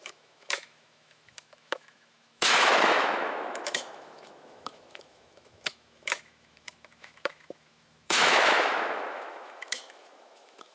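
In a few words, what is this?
shotgun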